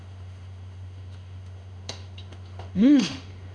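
A man chewing a mouthful of soft boneless pork in gravy, with small mouth clicks and one sharper click a little past one and a half seconds in. About two and a half seconds in comes a short hummed "mmm" of enjoyment that rises and falls in pitch.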